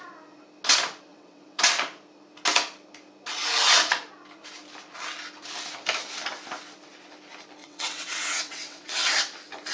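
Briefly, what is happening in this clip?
A Sanrenmu folding knife's blade slicing through a sheet of printer paper, with the paper rustling as it is held and cut.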